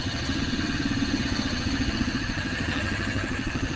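Suzuki DR-Z400SM's single-cylinder four-stroke engine running steadily at low revs, an even pulsing thump with no revving.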